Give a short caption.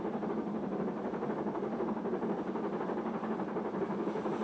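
LNER K4 2-6-0 steam locomotive hauling a passenger train, its exhaust beating steadily with the rumble of the coaches.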